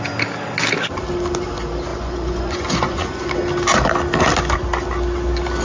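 Sandpaper rubbing in a few short scraping strokes against the plastic housing of a car's fuel pump module, the loudest a little after three and a half seconds in, with a few plastic clicks near the start as the module is handled. A faint steady hum runs underneath.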